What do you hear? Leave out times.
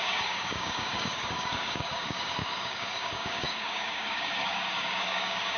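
Sawmill band saw running and ripping a debarked meranti board that is fed over steel rollers: a steady loud mechanical noise with clattering.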